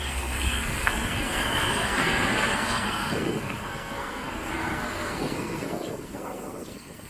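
A car driving past on the road: its tyre and engine noise swells about two seconds in, then fades away over the last few seconds.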